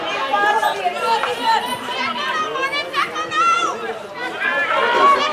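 Overlapping shouts and chatter from many voices: spectators on the touchline and players calling out during play.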